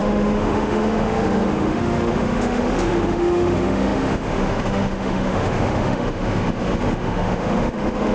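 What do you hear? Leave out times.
1999 Ford Mustang GT's 4.6-litre V8 heard from inside the cabin at track speed, the revs rising and falling through corners and gears over wind and road noise.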